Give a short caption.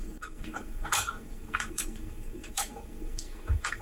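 Scattered, irregular clicks and light taps of plastic and metal as a laptop keyboard is pressed and fitted into its top case.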